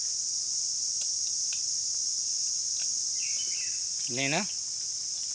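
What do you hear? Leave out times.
Steady high-pitched insect chorus of the mangrove forest.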